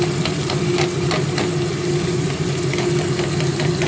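Chicken and potato curry sizzling in a pot on the stove, with scattered crackling pops, as Thai green curry sauce goes in. A steady low hum runs underneath.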